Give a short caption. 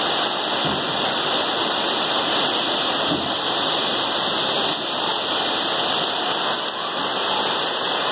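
Heavy rain falling steadily onto a waterlogged paved lane and parked cars.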